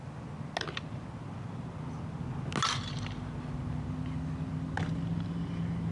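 Four sharp knocks of softballs being struck and fielded, the loudest about two and a half seconds in, over a low steady hum that starts about one and a half seconds in and stops near the end.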